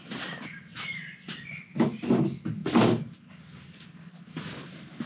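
Scattered knocks and thuds, with a louder pair of thuds about two seconds in and a bird chirping briefly about a second in.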